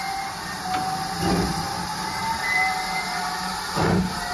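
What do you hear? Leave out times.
GWR Mogul steam locomotive 9351 starting away from a stand.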